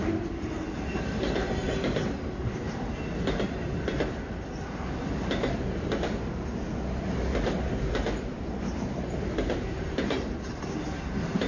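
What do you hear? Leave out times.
Freight train cars (autoracks and loaded flatcars) rolling past close by: a steady rumble of steel wheels on rail with frequent irregular clacks.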